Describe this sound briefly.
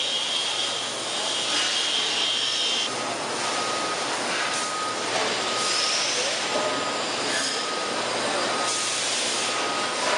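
Robotic wire-fed arc welder (MIG) running a weld bead around a turning steel tank, a steady hissing crackle of the arc.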